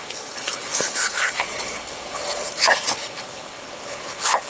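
Folding knife slicing a tomato on a wooden cutting board: quiet cutting with a few light taps of the blade against the board, the two loudest about three seconds in and near the end.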